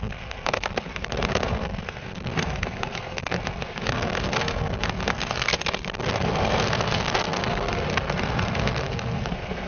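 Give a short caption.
Loud, unbroken hurricane storm noise.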